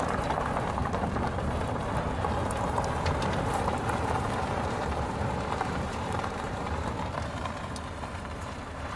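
A car's tyres rolling over a ribbed test-track surface: steady tyre and road noise with scattered clicks, dropping off sharply near the end.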